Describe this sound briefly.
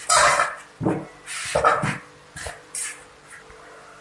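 Scattered short knocks and clatters of plates and tableware being handled.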